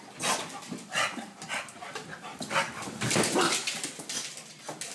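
Pit bulls play-fighting, giving a run of short, irregular dog vocal sounds that is loudest about three seconds in.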